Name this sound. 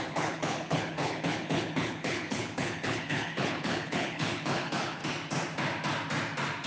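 hammer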